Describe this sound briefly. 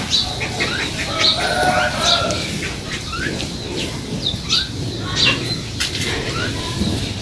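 Small birds chirping, many short rising calls scattered throughout.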